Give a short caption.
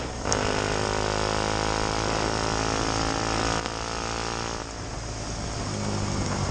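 2013 KTM Duke 125's single-cylinder four-stroke engine pulling a moving motorcycle through the gears. Its pitch rises between several short breaks at the gear changes.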